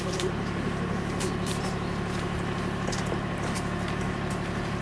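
A steady low engine hum, like a motor idling, with faint scattered clicks over it.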